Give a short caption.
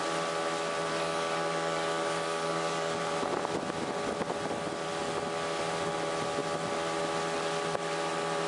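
Brand-new Parsun 15 hp outboard motor running steadily at constant speed, driving a small boat across open water. Wind buffets the microphone.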